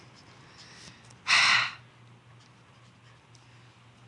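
A person's sigh, a single breathy exhale close to the microphone lasting about half a second, about one and a half seconds in.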